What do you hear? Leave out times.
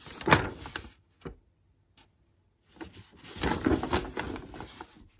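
Handling noise as a network switch is picked up and moved about: rustling and rubbing in two stretches.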